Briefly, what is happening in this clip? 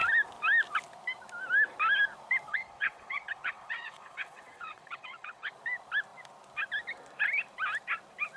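A chorus of animal calls.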